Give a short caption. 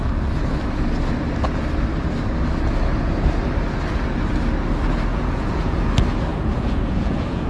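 City street ambience: a steady rumble of passing road traffic.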